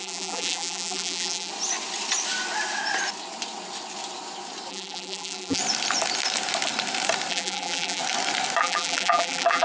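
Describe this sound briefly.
Wooden spatula scraping and tossing fried rice in a hot wok, the rice sizzling, with rapid irregular scraping strokes.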